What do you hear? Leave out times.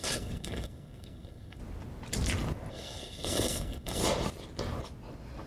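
Close-miked eating: a string of irregular crunchy bites and chews.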